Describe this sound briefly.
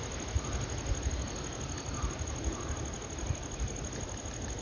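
A steady, high-pitched insect trill, pulsing rapidly and without a break, over a faint low rumble.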